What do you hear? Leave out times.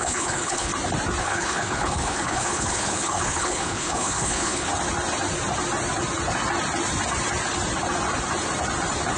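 Kitchen-shelf production machine running steadily: a continuous mechanical noise with a faint steady tone underneath.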